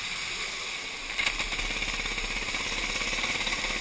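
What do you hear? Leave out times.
Racing kart's engine running under throttle, heard from a camera mounted on the kart, with a hiss of spray off the wet track.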